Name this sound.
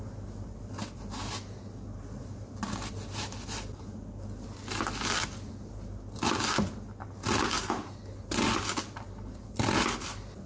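frying pan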